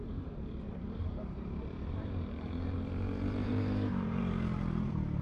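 Engine of a passing motor vehicle on the road, growing louder and higher in pitch, then dropping in pitch after about four seconds as it goes by.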